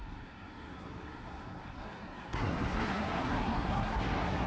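Outdoor background noise, a steady low rumble without any clear tone that turns suddenly louder and hissier about two seconds in.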